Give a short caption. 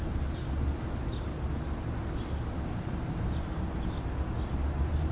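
Outdoor ambience: a steady low rumble.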